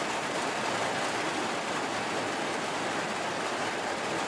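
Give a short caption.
Steady heavy rain, an even hiss of falling water.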